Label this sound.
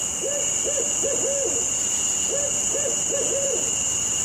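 owl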